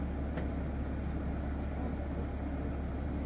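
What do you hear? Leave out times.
Rice combine harvester's engine running steadily with a deep hum.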